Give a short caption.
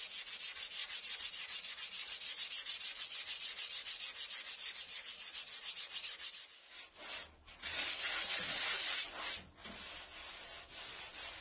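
Body filler on a car hood being sanded with coarse 80-grit sandpaper.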